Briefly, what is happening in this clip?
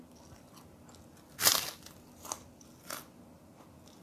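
Eating sounds of a person chewing goat satay and rice eaten by hand.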